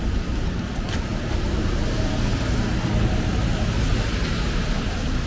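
Steady hiss of rain and wet street, with the low rumble of a vehicle running on the wet road.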